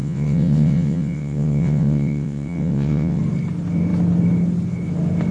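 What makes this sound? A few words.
film score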